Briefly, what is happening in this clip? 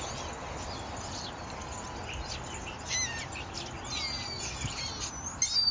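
A flock of birds at a feeding calling over one another.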